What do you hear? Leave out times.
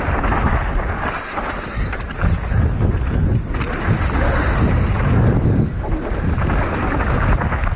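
Wind rushing over the microphone and knobby tyres rolling over a dirt trail as a downhill mountain bike descends at speed, with occasional short knocks from the bike over bumps.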